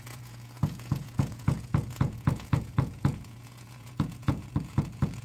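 A spoon stirring and folding thick polenta in a cast iron pan, with a soft wet slap on each stroke, about four a second. The strokes start about a second in, stop for about a second midway, then pick up again.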